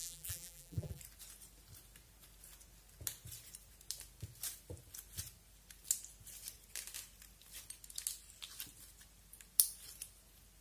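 Glossy slime being kneaded, squeezed and stretched by hand, giving irregular sticky clicks and small pops, the sharpest about nine seconds in.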